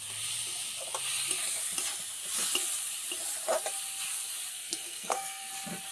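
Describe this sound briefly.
Vegetable filling frying in oil in a metal karahi, with a steady hiss.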